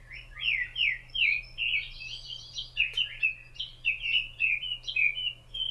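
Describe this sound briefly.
Wild songbirds singing.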